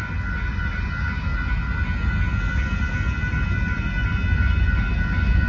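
Railroad crossing bell ringing steadily, over a low rumble that grows louder toward the end as the train approaches.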